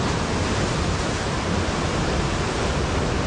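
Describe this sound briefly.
Rough ocean surf breaking and foaming against a rock jetty: a steady, unbroken roar of rushing water.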